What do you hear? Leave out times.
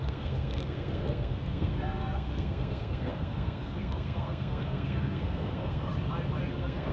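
Cabin sound of a Walt Disney World Mark VI monorail train running along its beam: a steady low rumble and electric motor hum, with scattered clicks and rattles.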